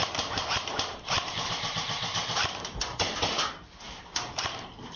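Rapid airsoft gunfire: a dense rattle of shots at machine-gun pace for the first three and a half seconds or so, then easing off to a few scattered shots.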